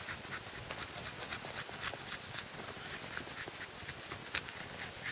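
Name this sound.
knife on wood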